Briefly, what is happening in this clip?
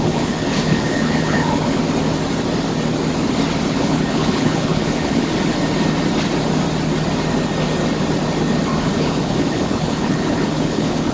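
Steady roar of industrial machinery running, with a faint high whine held through it.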